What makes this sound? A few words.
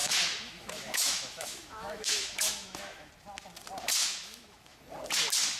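whip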